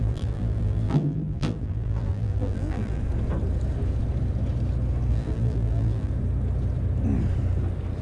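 A fishing boat's engine running with a steady low drone. Two sharp clicks come a little over a second in.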